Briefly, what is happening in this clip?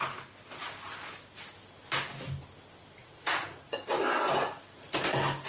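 Kitchen handling sounds: scattered light knocks and clinks of a knife and glass plates on the counter.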